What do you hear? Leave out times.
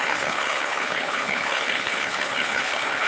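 Ryobi P238 18V brushless impact driver hammering steadily as it drives an 8-inch lag screw into solid wood with no pilot hole.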